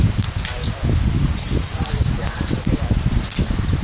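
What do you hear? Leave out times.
Wind buffeting the phone microphone in an irregular low rumble, with scattered sharp clicks of metal climbing hardware on the rope.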